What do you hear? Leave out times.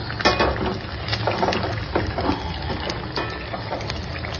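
Sabudana vadas deep-frying in hot oil: a steady sizzle with small crackles and pops throughout. There are a few sharper clicks from the slotted steel spoon against the steel pan.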